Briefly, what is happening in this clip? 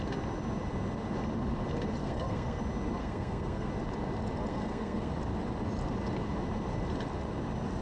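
Steady rumbling wind noise on the microphone, with faint voices in the background.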